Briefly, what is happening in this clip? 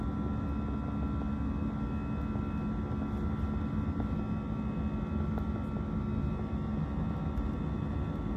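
Airbus A320 jet engines spooling up to takeoff power, heard from inside the cabin.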